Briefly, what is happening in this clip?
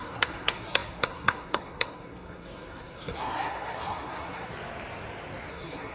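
Table tennis ball bouncing.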